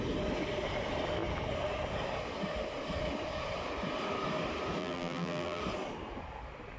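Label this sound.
train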